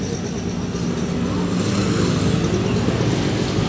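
A steady low rumble of background noise, with no distinct event.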